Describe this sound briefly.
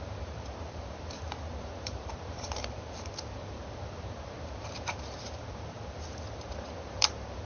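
Origami paper being folded and creased by hand: faint, scattered crackles and rustles over near-silent room tone.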